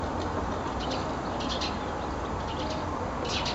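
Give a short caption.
Small garden birds chirping faintly.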